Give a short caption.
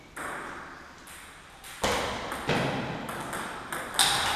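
Table tennis rallies: the ball clicks sharply off the rackets and the table in quick, irregular runs, with pauses between points. Voices murmur in the hall.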